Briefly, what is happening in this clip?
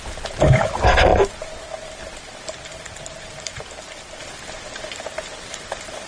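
Underwater sound during a breath-hold spearfishing dive.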